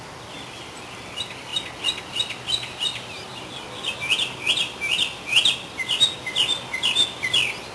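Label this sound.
songbird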